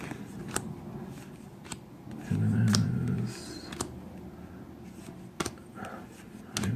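Paper baseball trading cards being flipped one at a time off the top of a stack by hand, each card giving a light snap or click, roughly one a second. A low voice murmurs briefly twice, around two and a half seconds in and near the end.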